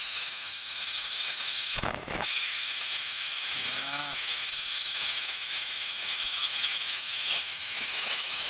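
Oxy-fuel cutting torch hissing steadily as its flame and oxygen jet cut through a rusty steel shaft, with a brief knock about two seconds in.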